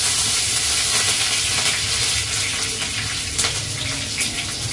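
A tadka of mustard seeds, cumin, curry leaves and green chillies sizzling in hot oil in a kadhai, spluttering because the leaves and chillies are wet. It is a steady hiss that slowly fades, with a few sharp pops in the second half.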